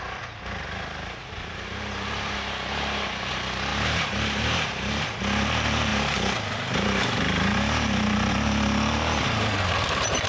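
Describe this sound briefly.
Quad bike engine drawing nearer.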